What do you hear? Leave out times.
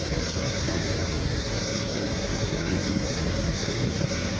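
Motorcycle engine running steadily while cruising, over a dense rush of wind and road noise.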